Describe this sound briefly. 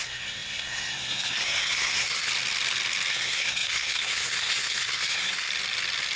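Motorized Trackmaster toy train running on plastic track.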